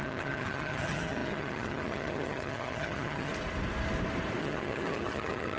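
Airbus A350's Rolls-Royce Trent XWB jet engines at low taxi thrust: a steady jet whine over a low rumble, with a second whine tone slowly rising near the end. Wind buffets the microphone.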